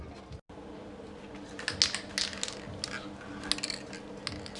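A welder tack-welding the steel oil sump: a short burst of crackle at the very start. After a cut about half a second in come scattered, irregular light metallic clicks and clatter.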